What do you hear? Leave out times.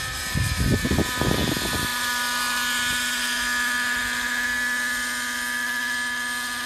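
Hirobo Freya model helicopter's engine and rotors running in flight.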